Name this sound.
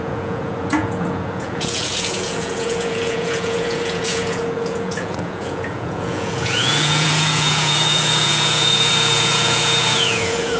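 faucet and hand dryer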